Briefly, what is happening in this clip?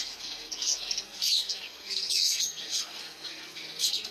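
Rosy-faced lovebirds chattering: a dense, unbroken run of short, high chirps and squawks.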